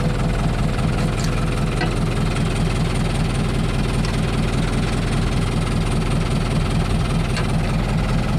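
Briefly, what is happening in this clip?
Fiat 70-66 tractor's four-cylinder diesel engine running, heard from inside the cab.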